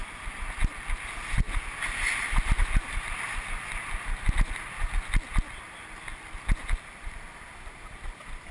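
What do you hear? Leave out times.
City traffic heard from a moving bicycle, with wind buffeting and road bumps thudding on the microphone.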